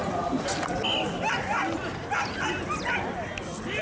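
Greyhounds yelping and whining in a string of short high calls, over distant voices of people.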